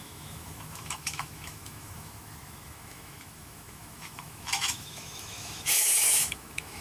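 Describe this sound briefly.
A young child blowing through a plastic bubble wand.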